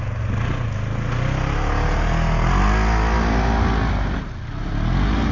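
Side-by-side UTV engine revving, its pitch rising and falling, easing off briefly about four seconds in before climbing again.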